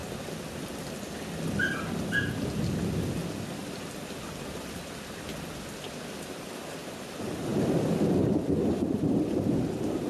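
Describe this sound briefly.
Thunderstorm: steady rain with several rolls of thunder.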